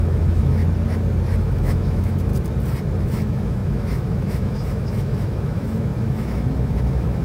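Pencil lead scratching on paper in short, irregular strokes while shading small curved shapes, faint over a steady low hum.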